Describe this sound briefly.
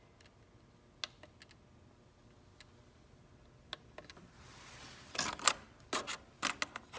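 Pioneer CT-F1250 cassette deck's transport buttons and mechanism clicking, with the cassette being handled in the tape well.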